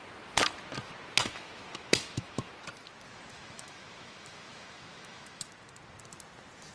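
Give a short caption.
Campfire of split kindling burning in a steel fire ring.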